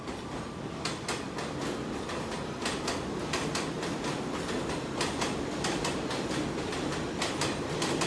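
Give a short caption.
R46 subway train passing on the express track of an elevated steel structure, its steel wheels clattering over the rail joints.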